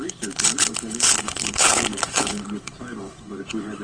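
Foil trading-card pack wrapper being torn open and crinkled by hand, with two louder rips about a second and two seconds in.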